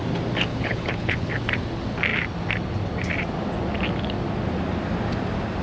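Steady low hum of street traffic and idling vehicles, with a run of short high chirps in the first four seconds.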